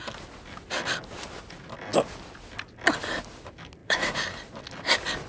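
A woman's breathy gasps and sighs, a run of short breaths coming every half second to a second.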